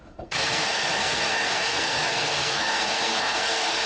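Milwaukee Portaband metal-cutting band saw running steadily, its blade cutting through a sheet of scrap steel. The sound starts abruptly about half a second in.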